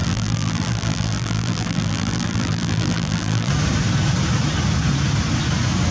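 Steady rumble of road traffic, mostly low in pitch, with an even hiss above it.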